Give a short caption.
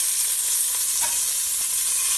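Italian sausages sizzling in hot olive oil in a stainless steel pot, a steady hiss, with a few light taps and scrapes of a utensil against the pot as they are lifted out.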